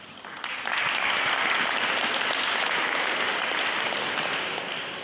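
Audience applauding, starting under half a second in and dying away near the end.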